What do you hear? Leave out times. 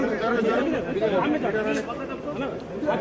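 Several people talking over one another in a crowd, a steady chatter of overlapping voices with no single clear speaker.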